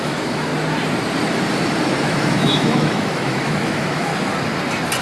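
City street traffic: cars and buses running past, a low rumble that swells about halfway through as a vehicle passes closer.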